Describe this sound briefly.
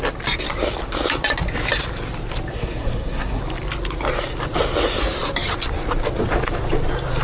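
Metal spoons clinking and scraping against steel trays in frequent irregular clicks as rice is scooped up, with chewing and a low steady rumble underneath.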